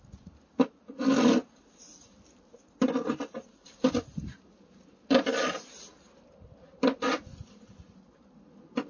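Boots crunching through fresh snow as someone walks, one crunch about every two seconds.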